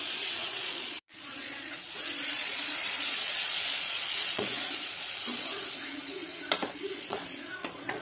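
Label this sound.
frying food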